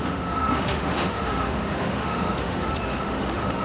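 An engine running steadily: a constant low rumble with a thin, held high whine that drops out briefly a few times, and some light clicks.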